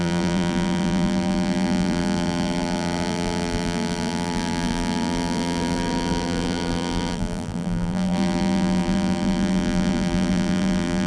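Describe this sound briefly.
Race car engine heard from inside the car, pulling hard at high revs with its pitch climbing.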